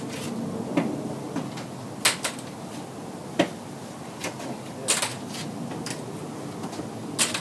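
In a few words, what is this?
walker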